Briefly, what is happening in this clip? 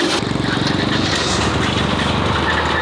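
Farm tractor engine running steadily.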